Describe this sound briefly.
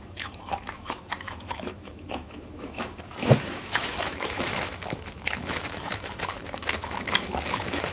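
Close-miked mouth sounds of a person biting and chewing steamed octopus in spicy sauce, with crisp, crunchy bites.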